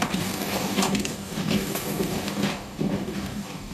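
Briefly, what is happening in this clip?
Newborn puppies nursing from their mother: small wet suckling clicks and scuffling on the bedding, with a few thin, high squeaks.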